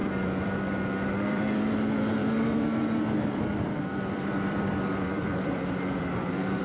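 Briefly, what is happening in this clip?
Polaris Patriot 850 two-stroke twin snowmobile engine running steadily at trail speed. Its pitch holds even for long stretches.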